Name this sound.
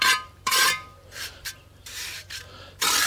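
trowel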